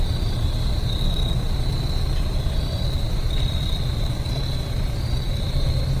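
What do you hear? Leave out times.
A steady, high-pitched chorus of insects trilling without a break, over a low steady rumble.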